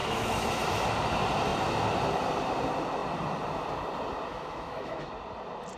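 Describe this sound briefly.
Seibu 2000-series electric commuter train pulling out and accelerating: its traction motors whine in several tones that climb steadily in pitch. Wheel-on-rail rumble builds as the cars run past.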